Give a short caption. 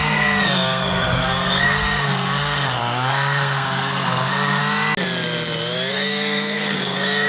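Brush cutter's small engine running, its pitch rising and falling as the line cuts through tall grass.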